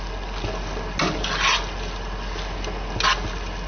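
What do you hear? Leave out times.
Metal tongs tossing spaghetti and shrimp in a pan of garlic butter sauce over a faint, steady sizzling hiss.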